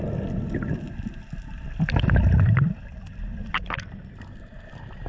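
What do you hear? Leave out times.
Underwater water noise against the camera as a freediver dives.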